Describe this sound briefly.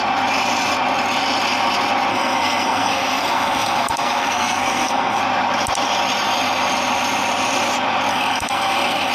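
Homemade wood lathe running while a hand-held turning chisel scrapes and cuts a spinning wooden blank for a file handle: a steady motor and cutting noise.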